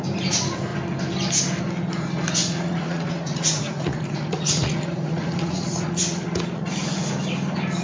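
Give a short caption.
Close-miked eating sounds: noodles and seafood being chewed and slurped.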